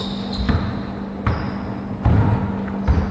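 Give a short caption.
Basketball bouncing on a hardwood gym floor during dribbling: irregular sharp thuds, with short high sneaker squeaks in between and a steady low hum underneath.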